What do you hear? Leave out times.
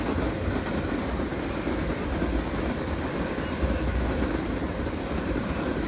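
Long freight train passing close by at speed: a steady, loud rumble of wheels on the rails with the clickety-clack of freight cars rolling over the track.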